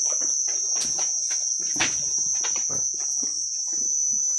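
Sheep chewing chopped grass close up, a run of irregular crunching clicks. Behind it, insects chirring steadily on one high pitch.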